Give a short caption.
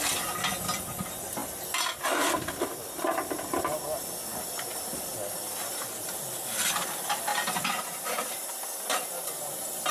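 Metal tools clanking and scraping in the cab of a miniature steam locomotive as the crewman works at the firehole, in irregular bunches of knocks and scrapes, over a steady hiss of steam.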